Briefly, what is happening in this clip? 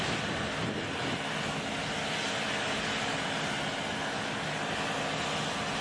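Excavator-mounted vibratory hammer working a steel sheet pile, with the excavator's engine: a loud, steady mechanical drone with a constant hum.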